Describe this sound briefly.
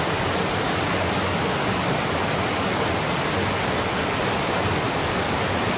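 Fast mountain river running over rocks and small rapids: a steady, loud hiss of white water.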